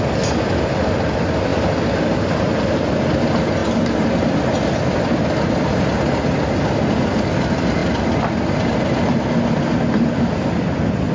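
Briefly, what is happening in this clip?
Class 37 diesel-electric locomotive moving slowly past, its English Electric V12 diesel engine running steadily under load.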